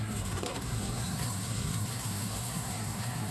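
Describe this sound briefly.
Pot of hot-pot broth boiling on an induction hob, over a loud steady low hum.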